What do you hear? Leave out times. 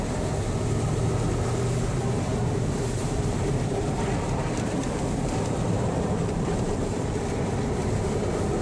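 Snowplow truck driving with its front blade pushing snow, heard from inside the cab: a steady engine drone mixed with the constant rumble and rush of the blade working through snow.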